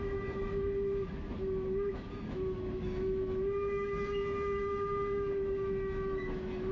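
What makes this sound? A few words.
train whistle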